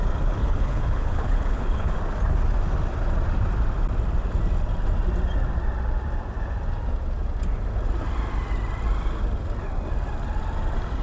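Motorcycle engine running at low speed in stop-and-go city traffic, with the cars, trucks and buses around it, over a steady low rumble of wind on the microphone.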